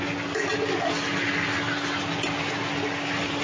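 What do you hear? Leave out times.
Marinated chicken pieces going into hot oil in a pan and sizzling.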